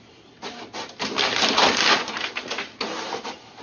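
Desktop printer at work, its mechanism rattling and clattering as it feeds a sheet out. It starts about half a second in, is loudest around the middle and dies down near the end.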